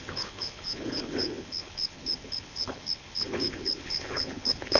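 Gloved hands pushing loose soil back into a planting hole, soft scraping rustles in a few short spells. Behind them a cricket chirps steadily, about four short high chirps a second.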